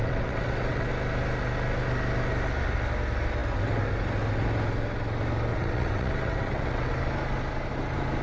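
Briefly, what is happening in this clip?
BMW F850GS parallel-twin engine running steadily under load as the motorcycle climbs a steep hill at low speed.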